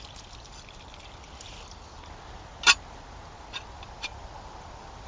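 Water poured from a metal bottle into a mess tin of rice on a spirit stove, then one sharp metallic clink about two and a half seconds in as the tin's lid goes on, followed by a few lighter clicks. A low steady rushing sound lies underneath.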